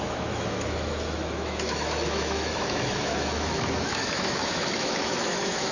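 Small mobile robot's electric drive motors and servos whirring as it drives and turns, with a couple of sharp clicks.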